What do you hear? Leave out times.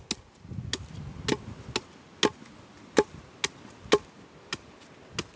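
Machete blade chopping into wood.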